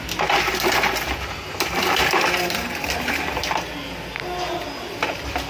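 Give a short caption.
A large plastic toy dump truck rolled across stone paving. Its plastic wheels rattle and the small toys loaded in its bed clatter, with a few sharp plastic knocks.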